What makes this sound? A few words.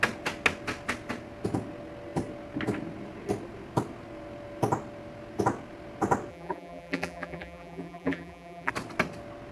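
tapping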